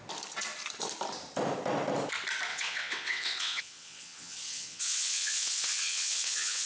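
Rapid clicking of chopsticks beating eggs in a bowl. About four and a half seconds in, a loud sizzle starts as chopped tomato and green onion hit hot oil in a wok.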